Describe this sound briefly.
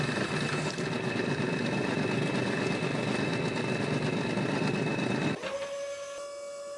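Small motor on a miniature model tractor driving its post-hole auger.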